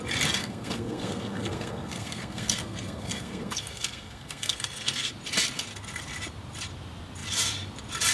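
Metal-tined lawn rake scratching through bare soil in a series of short strokes, working grass seed in.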